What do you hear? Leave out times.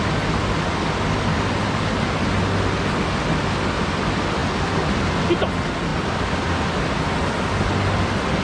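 Steady rush of a mountain stream's water running over rocks.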